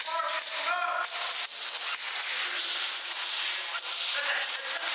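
Airsoft guns firing scattered single shots, sharp snapping cracks at irregular intervals, echoing in a large indoor hall.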